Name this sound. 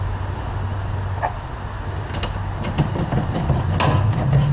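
nut and socket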